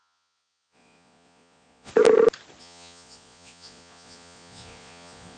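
A single short telephone-call tone, about half a second long, some one and a half seconds in. It is followed by a faint open phone line, a low hiss with small scattered clicks.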